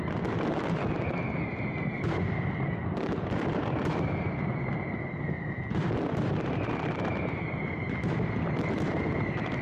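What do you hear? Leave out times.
Aerial mascletà firework barrage.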